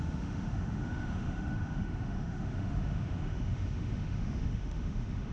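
Airbus A319-131's twin IAE V2500 turbofan engines at takeoff thrust on the takeoff roll: a steady heavy rumble with a thin high whine that fades a little past halfway.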